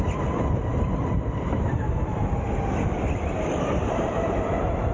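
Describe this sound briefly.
Electric go-kart motor whining, its pitch rising and falling with speed through the corners, over a steady rumble of tyres and chassis on the track, heard from on board the kart.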